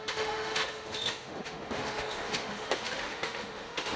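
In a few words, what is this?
train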